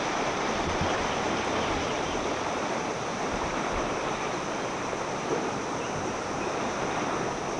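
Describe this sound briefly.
Steady wash of wind and small waves on a sandy shore, with no tones or distinct events.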